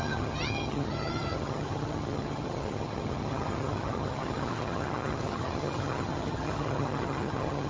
Unnamed Road, Prestatyn, UK - Gronant Sand Dunes
Morning meditation on top of sand dunes buffeted by the winds and joined, for a time, by some children playing in the dunes. Recorded on a Tascam DR-40 using the on-board microphones as a coincident pair (with windshield).